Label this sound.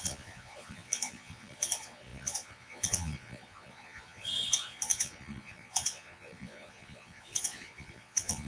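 computer keyboard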